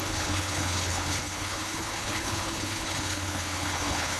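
VAZ 2121 (Lada Niva) four-cylinder engine running at a raised, steady speed on its Solex carburetor, with the choke flap held shut to check the cold-start device. The engine holds its revs without stumbling, a sign of a correctly working starting device.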